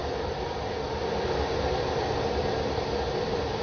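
Steady rushing of a propane burner running under a stainless-steel brew kettle, the wort inside at a hard rolling boil.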